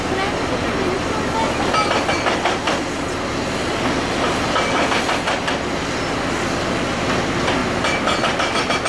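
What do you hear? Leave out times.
Hydraulic excavators demolishing a concrete dam: diesel engines running steadily under repeated clusters of clanking and scraping as steel buckets work through concrete rubble and rebar.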